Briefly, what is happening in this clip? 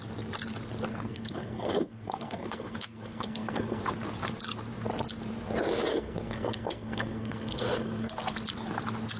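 Mouth sounds of someone eating braised pork belly with rice and glass noodles: steady chewing with many small wet clicks and smacks, and a few louder ones spaced through the stretch.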